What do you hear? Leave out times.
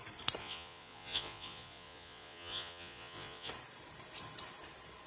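Small scissors snipping through a fashion doll's hair: a dozen or so sharp, irregular snips.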